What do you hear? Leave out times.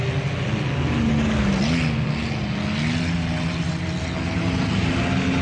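Several four-cylinder dirt-track enduro cars racing around the oval, engines revving up and down again and again as the cars go into and out of the turns and pass by.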